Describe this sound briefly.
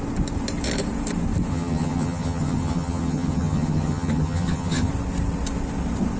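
Light metallic clicks and taps as bolts and small parts are handled and set into a high-pressure fuel pump's aluminium housing.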